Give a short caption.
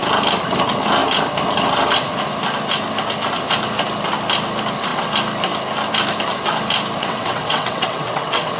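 Old Karger metal lathe running under its electric motor, the drive belt turning the stepped cone pulley. It makes a steady mechanical whir with a thin high whine and a rapid run of light clicks. A hand presses down on the running belt to damp the vibration behind the spindle chatter.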